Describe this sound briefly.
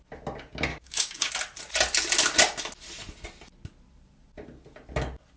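Plastic snack wrappers crinkling and being torn open, with small hard candies clicking and rattling as they spill out. It comes in long stretches of dense crackle broken by short quieter pauses.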